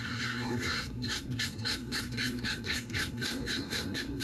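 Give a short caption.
1959 Gillette Fatboy adjustable double-edge safety razor with a Gillette Silver Blue blade, scraping faintly through lathered stubble on the neck. A few longer strokes come first.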